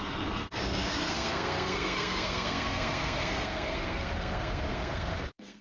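Road traffic on a city street: the steady rush of cars and motorbikes passing. It breaks off briefly just under a second in and stops abruptly near the end.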